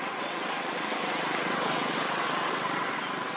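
A distant engine passing by, a steady wash of noise that swells to its loudest a little past halfway and then fades, with faint voices in the background.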